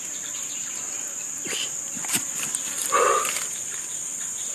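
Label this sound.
insects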